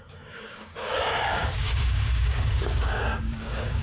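A man breathing hard and fast close to a phone microphone, the breaths blowing on the mic as repeated hissy surges with a heavy rumble, starting about a second in.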